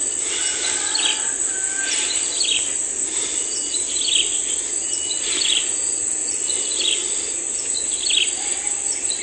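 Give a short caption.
Tropical forest ambience: a steady, high-pitched insect drone.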